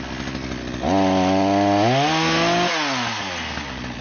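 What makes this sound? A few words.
chainsaw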